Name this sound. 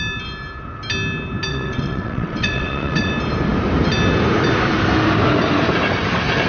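level crossing bell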